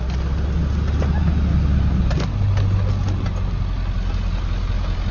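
Tow truck's engine running as the truck drives slowly along a rough dirt track, a steady low hum whose note steps up about halfway through.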